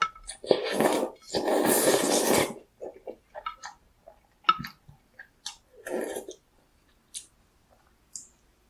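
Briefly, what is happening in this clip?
A person eating soupy tteokbokki: quiet chewing with small clicks.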